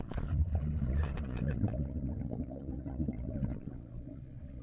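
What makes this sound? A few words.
scuba bubbles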